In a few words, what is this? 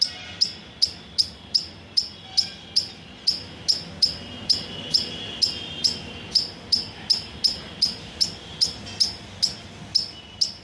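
clicking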